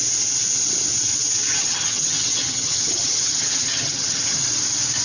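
Butter and steak drippings sizzling steadily in a hot stainless-steel frying pan.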